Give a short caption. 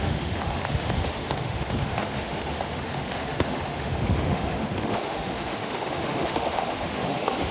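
Heavy rain pouring on a city street, a steady hiss with the low rumble of passing traffic underneath and a few sharp taps of drops.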